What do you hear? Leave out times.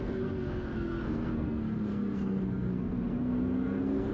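Race truck's engine heard from inside the cockpit, lapping a short oval.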